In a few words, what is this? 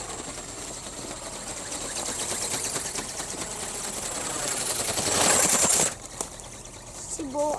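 ornithopter motor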